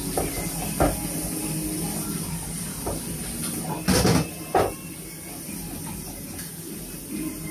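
Washing up by hand at a kitchen sink: tap water running steadily, with dishes and cups knocking against each other and the sink. The two loudest knocks come about halfway through, close together.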